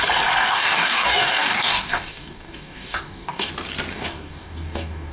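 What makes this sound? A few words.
water tap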